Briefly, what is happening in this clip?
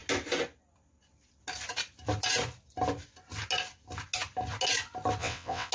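Wooden pestle pounding and a spoon tossing papaya salad in a clay mortar (som tam being pounded and mixed).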